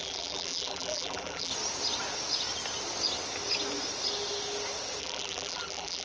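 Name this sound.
outdoor ambience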